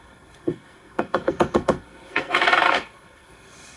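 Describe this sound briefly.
Plastic jar of loose mineral powder foundation being opened and handled, with the powder tipped into its lid. A couple of light clicks come first.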